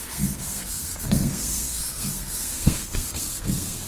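A palm rubbing across the glass of an interactive smart board, wiping away pen marks in repeated strokes, with soft thuds of the hand and a sharp tap about three seconds in.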